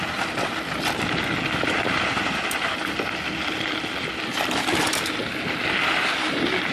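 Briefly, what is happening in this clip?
Bicycle riding along a dirt forest trail.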